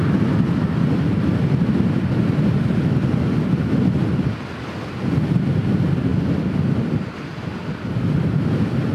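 Heavy wind buffeting on the microphone of a scooter ridden at close to its top speed, around 60 mph: a dense, low rushing that eases briefly about four and a half seconds in and again about seven and a half seconds in.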